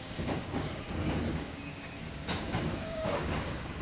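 Kintetsu 8000-series electric train heard from inside motor car Mo 8230 while running: a steady rumble of wheels on rail with irregular clacks from the track.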